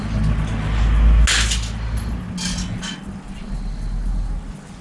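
Bicycle spokes being cut out of a wheel with cutters: one sharp snap about one and a half seconds in, then a couple of fainter clicks.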